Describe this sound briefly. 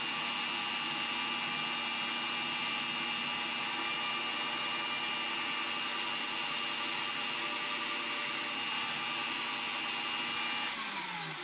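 Electric drill motor spinning up.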